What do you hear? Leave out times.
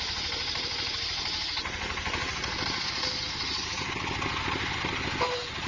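Engine-driven circular saw bench running steadily while a sengon (albasia) beam is fed through the blade: a constant engine hum under the noisy hiss of the blade cutting the wood.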